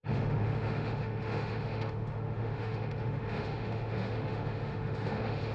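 A vehicle engine running steadily, a continuous low drone at an even pitch that starts about a quarter second in.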